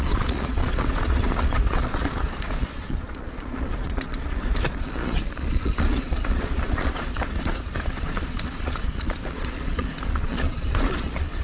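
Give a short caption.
Mountain bike descending a rocky trail: tyres rumbling over rock and dirt, with constant clattering knocks and rattles from the bike over the bumps, and wind rumbling on the action camera's microphone.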